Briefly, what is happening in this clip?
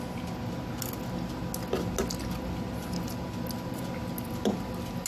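A metal fork clicking and tapping against a nonstick grill pan while working through mashed potatoes. About six sharp, irregular clicks over a steady low hum.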